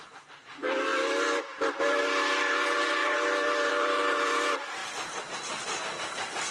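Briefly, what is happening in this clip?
South Australian Railways Rx-class 4-6-0 steam locomotive approaching under steam, its exhaust beats growing louder.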